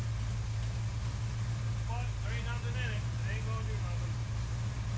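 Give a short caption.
1969 Chevelle's ZZ3 small-block V8 cranked over and started.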